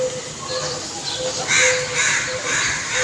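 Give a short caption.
A flock of feral pigeons feeding together: wings flapping and birds shuffling, with short bird calls now and then.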